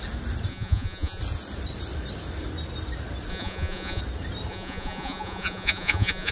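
Outdoor pond-side background noise: a steady low rumble, with a quick run of five or six short high chirps about five and a half seconds in.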